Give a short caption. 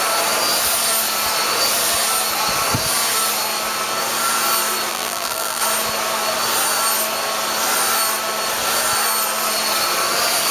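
Handheld hair dryer running steadily on high: a constant rush of blown air with a faint, slightly wavering motor whine.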